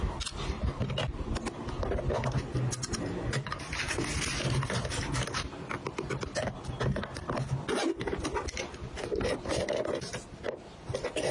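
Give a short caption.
Close-up handling sounds of packing: fabric and plastic rustling, scraping and light knocks as items are moved and set in place.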